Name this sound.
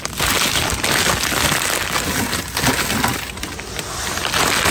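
plastic bag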